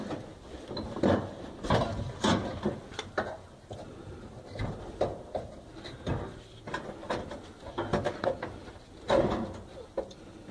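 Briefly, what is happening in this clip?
A pocket knife scraping and nicking at the insulation of the oven igniter's wires, mixed with irregular clicks, knocks and rattles of metal as gloved hands work inside the oven compartment.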